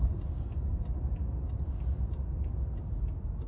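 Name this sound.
car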